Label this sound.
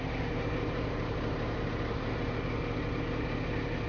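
truck engine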